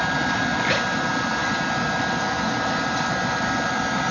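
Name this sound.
machine drone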